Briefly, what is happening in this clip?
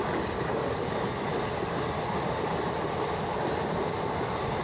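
Diesel-hauled passenger train passing at speed.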